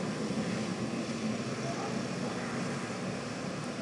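Steady background hiss with a faint low hum: room noise, with no distinct events.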